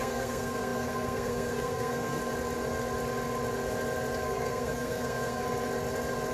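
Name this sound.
stand mixer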